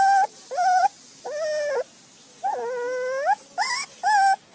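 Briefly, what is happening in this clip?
Pomeranian puppy whining.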